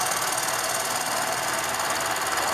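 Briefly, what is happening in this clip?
Milling machine running with an end mill cutting into a laminated wood banjo neck heel: a steady whine from the machine under a rough, hissing cutting noise.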